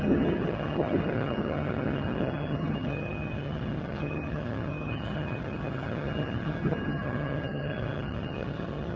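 Vehicle reversing alarms beeping in short, irregular high tones at two slightly different pitches, over a steady low rumble of engines and wind-like noise.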